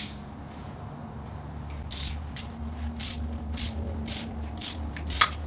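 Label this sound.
ratchet wrench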